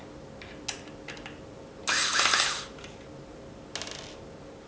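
Cordless drill driver spinning for under a second about two seconds in, backing a mounting screw out of the side of a laptop hard drive, with a shorter spin near four seconds. Light clicks from handling the drive and screws come between.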